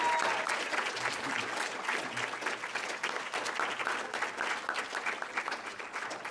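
Audience applauding, a room full of people clapping, loudest at first and dying away over the last couple of seconds.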